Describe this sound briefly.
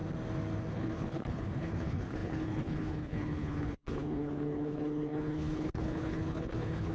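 Sport motorcycle engine heard from the rider's seat, its pitch repeatedly dropping and climbing as the throttle is closed and opened.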